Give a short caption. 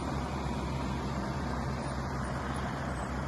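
Large diesel engine of a Wirtgen W220 cold planer running steadily, a deep even drone with a low hum that holds at the same level throughout.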